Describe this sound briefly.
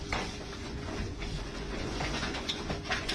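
Paper ballots rustling and crinkling as they are unfolded and handled, in short irregular crackles.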